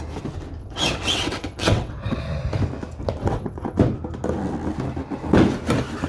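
Hands handling a cardboard kit box: the printed sleeve slides off and the lid is opened, with rubbing, scraping and a few knocks. The loudest is a sharp knock about five seconds in.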